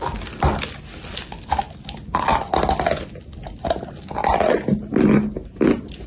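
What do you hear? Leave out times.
Chewing a mouthful of lump chalk close to the microphone.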